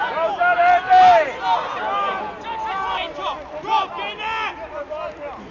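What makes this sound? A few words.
voices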